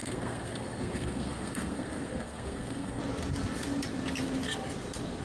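Light plastic clicks and taps from hands seating a replacement print head and its ribbon cable in an Epson L120 printer's carriage, with the sharpest click near the end.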